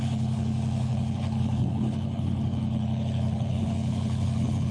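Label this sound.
swamp buggy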